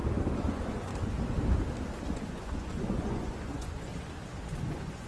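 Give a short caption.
Steady rain, an even hiss throughout, with a few deeper rumbling swells.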